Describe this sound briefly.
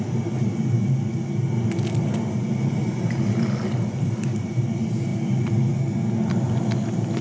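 Toy subway trains rolling along a wooden train track: a steady rumble with scattered sharp clicks.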